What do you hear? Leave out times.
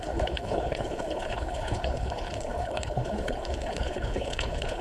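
Underwater ambience picked up by a GoPro in its waterproof housing: a steady muffled rumble and hiss of water.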